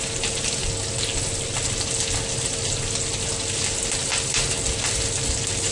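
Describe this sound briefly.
Fish pan-frying in hot oil: a constant sizzle with scattered sharp pops as the oil spatters, over the steady hum of a kitchen extractor fan.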